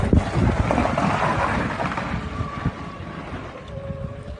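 Small engine of a go-kart-sized mini school bus driving past and fading as it pulls away, with wind buffeting the microphone.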